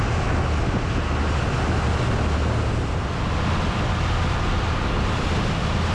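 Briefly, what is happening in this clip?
Tour boat's engine running steadily under way, with a low drone, while wind rushes across the microphone.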